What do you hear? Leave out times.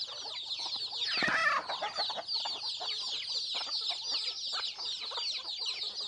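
A flock of chickens with many chicks and ducklings: a dense chorus of high, rapid peeping, with hens clucking underneath.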